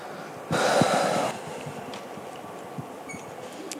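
A man's breath blown into a handheld microphone: one short puff of air about a second in, over faint room tone with a few small clicks.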